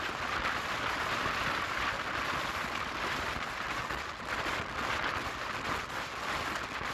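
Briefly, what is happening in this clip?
Express train running at speed, heard from on board: a steady rush of wind with dense wheel-on-rail clatter.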